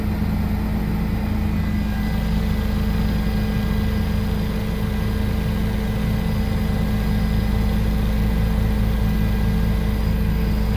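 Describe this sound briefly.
Helicopter engine and rotor noise heard from inside the cabin: a loud, steady drone with a few thin steady whines above it, unchanging throughout.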